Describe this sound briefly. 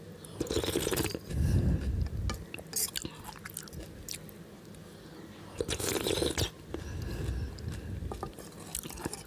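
Close-miked eating: spicy soupy Maggi instant noodles slurped up from the bowl and chewed, in repeated irregular mouthfuls, with a few short clicks between them.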